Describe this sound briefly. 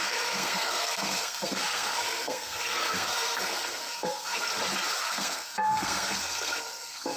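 Chicken frying in ghee in an aluminium pot, sizzling steadily, with a wooden spatula clicking and scraping against the pot as it is stirred.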